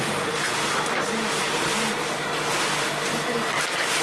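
Steady mechanical hum of industrial sewing machines running in a workroom, with a faint voice in the background.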